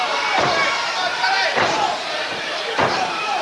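Three thuds of blows landing in a pro-wrestling corner brawl, spaced a little over a second apart, over a steady arena crowd din.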